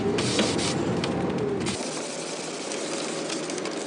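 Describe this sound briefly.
Hand sanding a stripped teak tabletop with 220-grit sandpaper on a sanding block.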